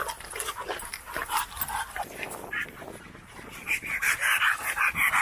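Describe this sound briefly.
Dog panting rapidly in two spells.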